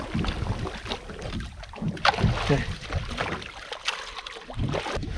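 Water splashing and sloshing at the side of a boat as a lively giant trevally thrashes at the surface while being released, a few short sharp splashes among the lapping, with wind on the microphone.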